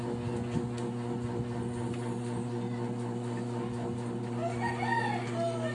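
A bird calls briefly about four seconds in, a short rising-and-falling call, over a steady electrical hum.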